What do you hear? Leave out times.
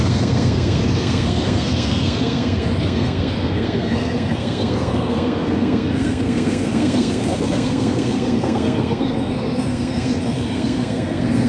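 Double-stack intermodal freight train rolling past at speed, its steel wheels rumbling and clattering over the rail.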